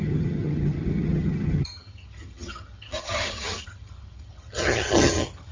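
A steady low hum that cuts off abruptly about two seconds in. After it, a quiet room with two brief, noisy eating sounds as grilled fish is eaten by hand: chewing and lip-smacking.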